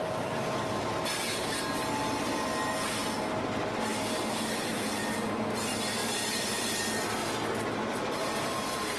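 Model train led by EMD GP diesel locomotives rolling close past on layout track: a steady rolling noise of wheels on rail.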